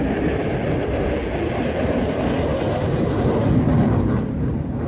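Loud, steady jet roar from an F-22 Raptor's twin Pratt & Whitney F119 turbofans during a demonstration flight, easing off slightly near the end.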